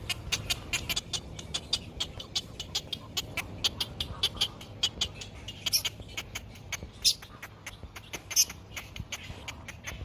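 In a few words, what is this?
egret chick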